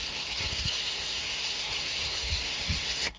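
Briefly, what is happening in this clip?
Cordless drill running at speed, spinning a paint-covered card with a steady rush of air.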